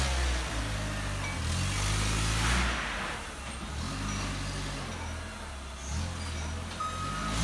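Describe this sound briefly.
Propane-fuelled Hyster forklift engine, its pitch rising and falling as it drives and works the load.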